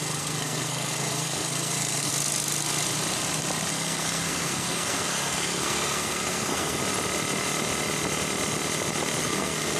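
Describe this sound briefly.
Suzuki Raider motorcycle's engine running while under way, a steady low engine note with wind rush over the microphone.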